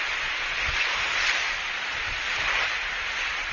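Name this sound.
noise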